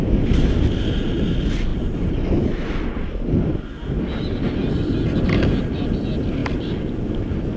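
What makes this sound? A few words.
wind noise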